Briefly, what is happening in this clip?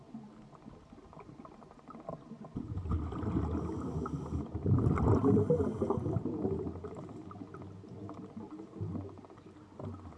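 Scuba diver breathing through a regulator underwater.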